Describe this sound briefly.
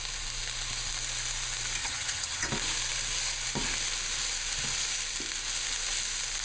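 Finely chopped onions sizzling in a frying pan, a steady high hiss.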